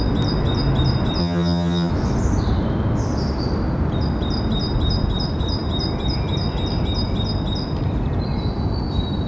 Eckenheim, Frankfurt am Main, Deutschland - Morning Ambience with birds
Recording of the morning ambience at my trainstation. at this time of the year there are plenty of birds active in the morning. there is also the traffic in the background.
Frankfurt am Main, Germany, 23 March 2015